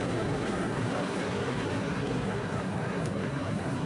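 Engine of a homemade tracked rice combine harvester running steadily and loudly as the machine sets off across muddy ground.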